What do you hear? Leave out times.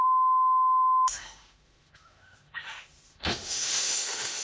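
Home security camera audio of a pickaxe attack on a house's front windows. It opens with a loud rushing noise.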